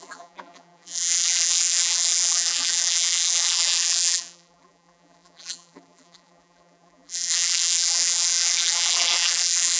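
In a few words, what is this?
air blow gun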